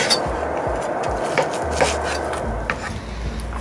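A knife cutting through a rack of smoked pork ribs, the blade knocking down sharply about three times.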